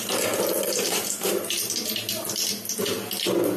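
Freshly poured sunflower oil sizzling and crackling in a hot aluminium kadai, with irregular small pops.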